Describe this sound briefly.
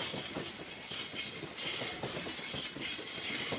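A freight train of Koki container flat wagons rolls past close by, its steel wheels clacking over the rail joints in irregular knocks. A high-pitched squeal from the wheels carries on over the rumble.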